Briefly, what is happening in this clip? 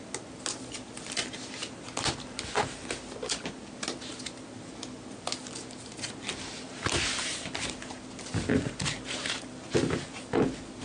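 Trading cards in plastic top-loaders and sleeves being handled and flipped through: faint scattered clicks and plastic rustles.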